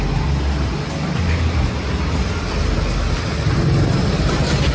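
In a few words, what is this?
truck engine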